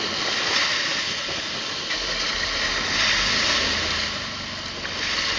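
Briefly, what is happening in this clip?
Small sea waves breaking and washing up the beach.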